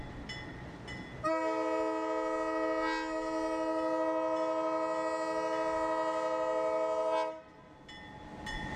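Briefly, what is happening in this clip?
Buffalo Southern Railroad diesel locomotive's air horn sounding for a grade crossing.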